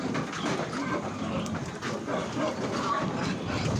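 Pigs shifting about inside a metal livestock truck: a continuous, dense rattling and clattering of hooves on the metal deck and of the barred gates.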